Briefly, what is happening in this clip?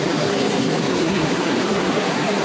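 Steady rush of ocean surf breaking, an even hiss with no single wave standing out.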